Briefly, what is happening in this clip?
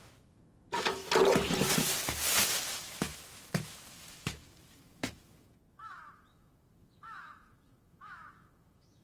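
A few loud bouts of rushing, swishing noise with scattered clicks.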